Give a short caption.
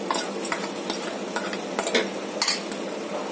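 A steel spoon scrapes and clinks against a steel bowl as a thick yogurt-and-spice marinade is scraped out onto raw chicken.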